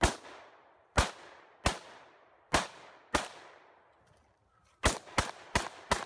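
AR-style semi-automatic rifle firing nine shots, each trailing off in echo: five spaced about half a second to a second apart, then, after a short pause, a quicker string of four.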